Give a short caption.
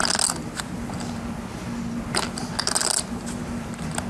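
Poker chips clicking and clattering together in about four short bursts, over a faint steady low hum.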